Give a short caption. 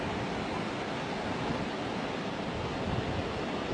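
Sea surf washing steadily onto the shore, with wind buffeting the microphone in low, uneven gusts.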